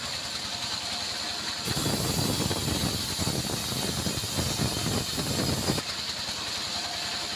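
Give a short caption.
Engine-driven vertical band sawmill running with a steady high whine as its blade rips a mahogany log lengthwise into boards.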